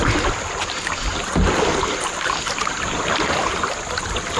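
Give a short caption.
Kayak being paddled through moving river water: paddle strokes splashing.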